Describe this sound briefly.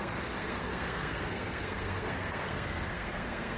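City street traffic on a wet road.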